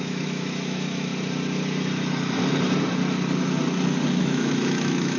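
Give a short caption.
Toro Power Clear 621 QZE single-stage snowblower running under load, its engine and auger working through deep snow and throwing it out of the chute.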